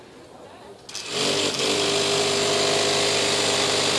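FRC competition robot's intake and conveyor rollers switching on about a second in and then running steadily: electric motors whining with a hum of rows of spinning compliant wheels, as a foam power cell is drawn in.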